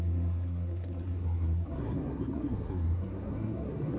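Ford 302 crate V8 in a 1964½ Mustang running as the car drives, heard from inside the car. Its deep engine note dips about two seconds in, then picks up again.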